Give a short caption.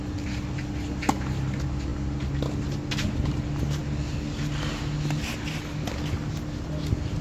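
Rackets hitting a tennis ball during a rally.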